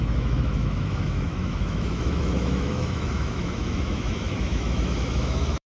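Loud, steady low rumble of car engines and exhausts in slow street traffic. It cuts off suddenly about five and a half seconds in.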